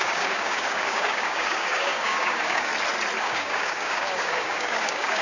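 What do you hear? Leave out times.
Concert audience applauding steadily, with voices calling out here and there in the crowd.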